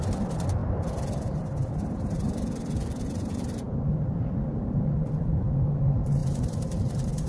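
Toothbrush bristles scrubbing the circuit board of a DeWalt 18V battery pack to clean it, a continuous rubbing hiss.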